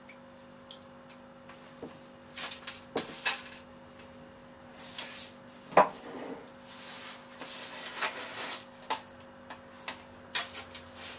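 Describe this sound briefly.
Hand scooping wet sand mixed with small pebbles in a plastic tub: gritty scraping and rustling in irregular spells, with sharp clicks of pebbles against the plastic.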